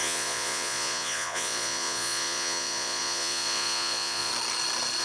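Small electric food chopper's motor starting abruptly and running continuously at a steady speed, its blades chopping vegetables with olive oil in the plastic bowl.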